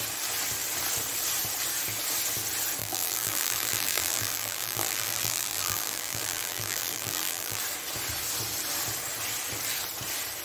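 Mutton pieces in green masala sizzling in oil in a non-stick frying pan while a spatula stirs and scrapes them round, a steady sizzle with scattered scrapes. The liquid has cooked off and the meat and masala are frying in their own released oil (the bhuna stage).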